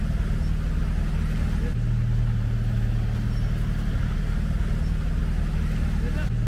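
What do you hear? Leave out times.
Road traffic on a slushy city street: a loud, steady engine rumble from vehicles close by at a crossing.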